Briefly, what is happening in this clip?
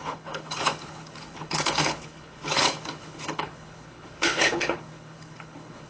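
Small metal hardware being handled and fitted: an aluminium angle bar, a screw and a spacer clicking, tapping and knocking against a monitor arm's metal mounting plate in irregular bursts, over a faint steady low hum.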